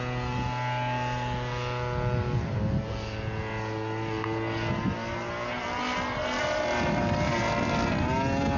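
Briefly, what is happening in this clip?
Seagull Edge 540 radio-control model plane's 26cc petrol engine and propeller in flight, the engine note rising and falling in pitch as the plane manoeuvres.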